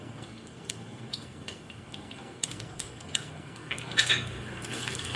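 Mustard and cumin seeds spluttering in hot oil in a steel pot, with scattered sharp pops. About three and a half seconds in, chopped garlic goes into the oil and it breaks into a louder, steady sizzle.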